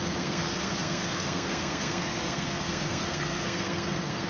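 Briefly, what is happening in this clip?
Food sizzling as it fries in a pan and is stirred, over a steady hum.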